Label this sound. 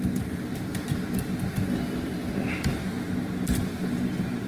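computer keyboard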